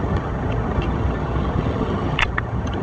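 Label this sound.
workshop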